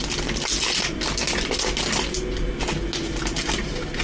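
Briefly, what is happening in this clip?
Foil wrapper of a Yu-Gi-Oh booster pack crinkling in irregular crackles as it is handled and the cards are drawn out of it.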